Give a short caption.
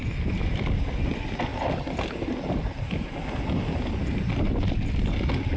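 2018 Rocky Mountain Altitude C50 mountain bike riding down a dirt singletrack: tyres rolling over dirt with knocks and rattles from the bike, and wind rushing over the microphone. It gets louder as the descent starts.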